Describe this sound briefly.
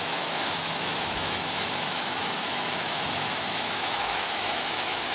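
Small artificial rock waterfall: thin streams of water pouring and splashing over stone ledges, a steady rushing hiss.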